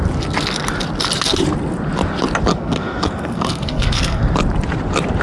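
Irregular sharp clicks, taps and crunching scrapes of fishing tackle being handled aboard a plastic sit-on-top kayak: rod, spinning reel and popper lure knocking and rattling, with a low rumble underneath.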